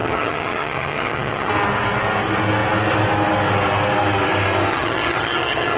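Lightning sprint cars racing, their 1000cc factory-stock motorcycle engines running together in a steady, high-pitched drone.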